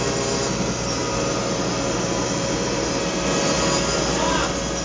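Optical lens generator running, its diamond wheel grinding a curve into the inside surface of a glass lens blank under coolant spray: a steady whirring grind. A louder hiss comes at the start and again about three and a half seconds in.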